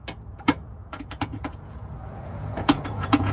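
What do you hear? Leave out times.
Metal tools and hardware clinking and knocking: about a dozen sharp clicks at uneven intervals as bolts and sockets are handled on the underside of a car.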